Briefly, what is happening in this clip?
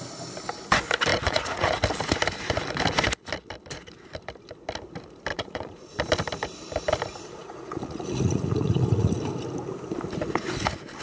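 A scuba diver breathing through a regulator underwater.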